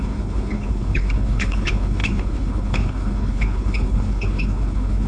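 A cockatiel giving short, sharp chirps, about a dozen scattered irregularly, most of them packed between about a half and three seconds in. The owner takes them for a female cockatiel's mating call.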